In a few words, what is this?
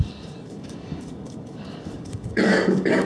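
cough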